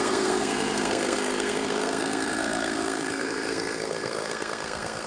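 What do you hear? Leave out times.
Stihl two-stroke chainsaw running at high revs under load, ripping lengthwise along a log to mill it into lumber.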